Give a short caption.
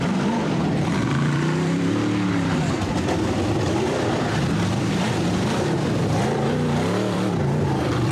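Rock-bouncer buggy engines revving hard, pitch swinging up and down again and again as the throttle is worked.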